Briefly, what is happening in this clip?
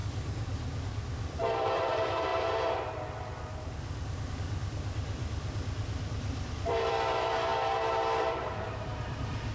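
Approaching Norfolk Southern GE Dash 9-40CW diesel locomotive hauling an intermodal train, its low rumble slowly building.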